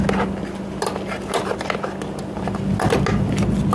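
Hands working a new ignition coil's rubber spark-plug boot and wires on a scooter engine: scattered small clicks and rubbing, sharpest about a second in and twice around three seconds in, over a steady low hum.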